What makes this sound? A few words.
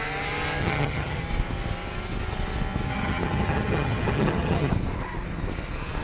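kart engine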